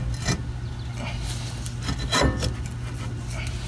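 Subaru Legacy rear brake rotor being slid onto the wheel hub over the parking-brake shoes: metal scraping and light knocks. One louder scrape and clunk a little over two seconds in.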